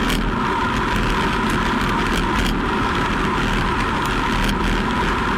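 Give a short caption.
Loud, steady rush of wind on a bicycle-mounted camera's microphone at about 50 km/h, mixed with road-bike tyre noise on asphalt, with a few short knocks from road bumps.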